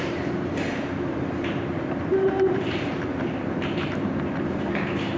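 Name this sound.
utensils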